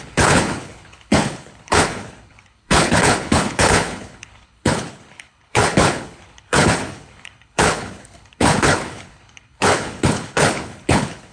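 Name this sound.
rifle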